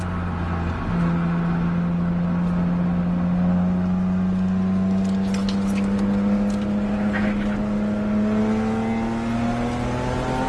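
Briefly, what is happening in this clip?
BMW M3 E46's 3.2-litre straight-six with a Supersprint exhaust, under hard track driving and heard from inside the cabin.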